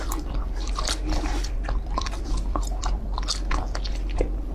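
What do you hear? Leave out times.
Close-miked eating sounds: soft biting and wet chewing of orange heart-shaped jelly.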